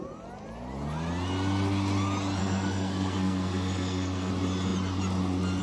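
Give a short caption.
Ego Power+ Select Cut XP 56-volt battery lawnmower started at its push button. After a click.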